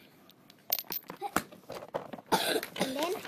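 A small glass jar clinking and knocking as it is handled, with a sharp click about half a second in as the loudest sound.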